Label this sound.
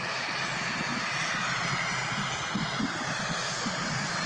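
turboprop airliner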